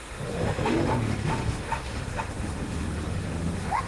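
An animal's high yipping calls: a run of short, rising yips, a few a second, pausing before two more near the end, over a low rumble.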